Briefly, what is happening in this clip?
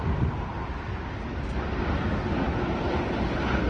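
Boeing 787 Dreamliner's twin turbofan engines at takeoff thrust as it lifts off the runway: a steady jet roar, heavy in the low end, growing gradually louder.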